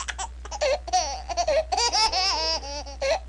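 High-pitched laughter in quick repeated pulses, turning into longer warbling notes about halfway through.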